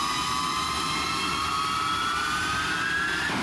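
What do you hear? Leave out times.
MiG-31K's Soloviev D-30F6 turbofan engines spooling up, a whine rising steadily in pitch over a loud rushing roar.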